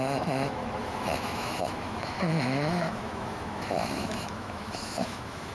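Pug grunting and snorting: two longer pitched grunts, one near the start and one about halfway, with short nasal snorts in between.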